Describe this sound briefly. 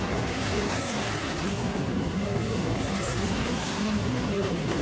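Double-stack intermodal freight cars rolling past close by: a steady, loud rumble of steel wheels on the rails, with repeated clacks as the wheel sets pass.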